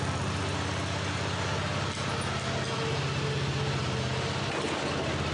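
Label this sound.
mower engine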